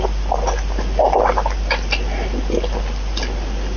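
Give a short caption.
A person chewing food with the mouth closed: soft, irregular clicks and wet smacks, faint, over a low steady electrical hum.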